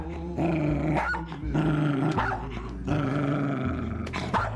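A cockapoo growling in long stretches, broken by a few sharp barks, the loudest near the end: the dog is guarding a wrapped present from a reaching hand.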